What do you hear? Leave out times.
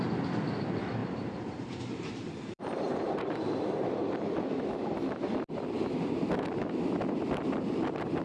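Passenger train running on the rails, heard from on board by an open window: a steady loud rumble and rattle of the wheels on the track, with scattered clicks. The sound cuts off suddenly for a moment a few times.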